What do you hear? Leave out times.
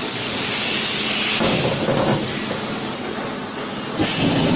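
Compressed air hissing in sudden blasts.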